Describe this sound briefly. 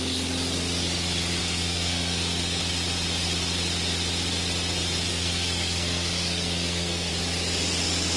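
Cabin drone of a Mooney 201's four-cylinder Lycoming IO-360 engine and propeller in cruise, at 2600 RPM and about 61% power. Steady and unchanging throughout.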